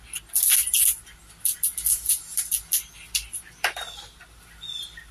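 Squirrel cracking and gnawing a peanut shell: a quick, irregular run of sharp crunches and cracks over the first three seconds or so, the loudest near the start.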